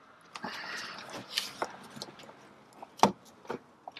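Blue plastic trim tool prying a clipped interior light out of an Audi TT Mk2's headliner: scattered plastic clicks and scraping, with a sharp click about three seconds in and another near the end.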